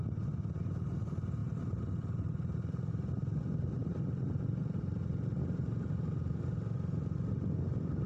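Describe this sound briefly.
Motorcycle ridden along a road at steady speed: the engine running with a continuous low rumble of road and wind noise on the microphone.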